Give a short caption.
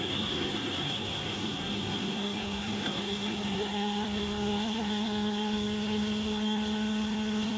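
The built-in coffee bean grinder of a Russell Hobbs Chester Grind & Brew coffee machine grinding a load of whole beans before brewing.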